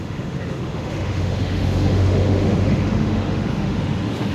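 A low, steady engine hum that swells to its loudest about halfway through and then eases off.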